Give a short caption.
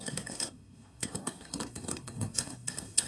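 Wire whisk stirring thin chocolate cake batter in a glass bowl: rapid clicking and ticking of the wires against the glass.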